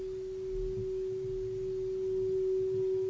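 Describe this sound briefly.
Clear quartz crystal singing bowl rimmed with a wand, giving one pure, steady tone that swells gradually louder and wavers slowly in volume.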